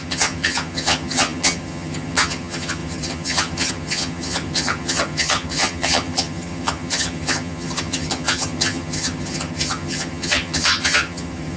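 A deck of tarot cards being shuffled in the hands, the cards clicking against each other in quick light clicks, about three or four a second, stopping near the end.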